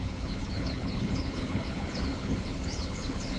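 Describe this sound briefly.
A steady low mechanical drone, like an idling engine, runs under the whole scene, with several bursts of thin, quick, high bird chirps over it.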